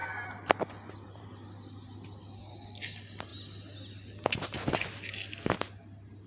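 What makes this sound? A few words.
rooster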